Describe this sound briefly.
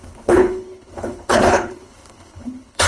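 Plastic end cap being pushed and snapped onto the side edge of a steel panel radiator: a series of sharp knocks and clicks, some with a short ring.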